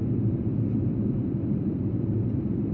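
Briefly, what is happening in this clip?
Steady drone heard inside the cabin of an Airbus A330-200 in descent: airflow over the fuselage and its GE CF6-80E1A3 turbofans.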